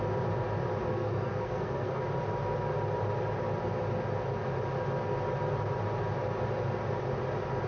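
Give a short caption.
Steady mechanical drone with several held tones underneath, unbroken and without rhythm.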